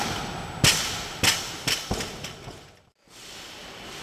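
Loaded barbell with rubber bumper plates dropped on a weightlifting platform after a snatch: a loud crash, then the bar bounces about five more times, each bounce coming sooner and fading. About three seconds in the sound cuts out abruptly.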